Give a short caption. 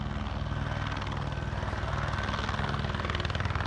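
Helicopter coming in to land, its rotor beating steadily with engine noise over it.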